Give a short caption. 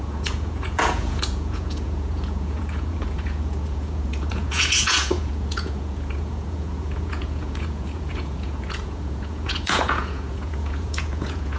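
A person eating a seafood boil by hand close to the microphone: quiet chewing and mouth noises.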